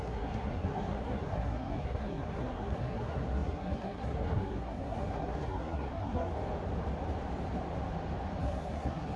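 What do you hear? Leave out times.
Bombardier T1 subway train running steadily along the track, heard from on board: an even, unchanging rumble of wheels on rail and running gear, heaviest in the low end.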